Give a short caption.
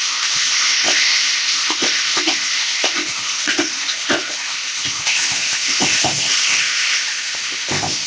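Boiled, mashed taro sizzling in hot oil with tempered mustard seeds in a metal wok, stirred and scraped with a spatula.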